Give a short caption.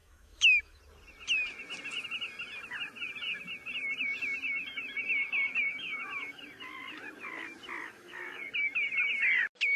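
Common redshank calling.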